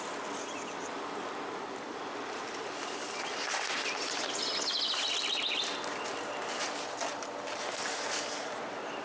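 Steady outdoor garden ambience with insects. A brief burst of rustling and clicks comes about three and a half seconds in, and a short, rapid trilled bird call follows about a second later.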